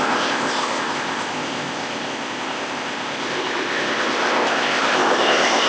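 Steady rushing outdoor background noise, dipping slightly and then growing a little louder in the second half.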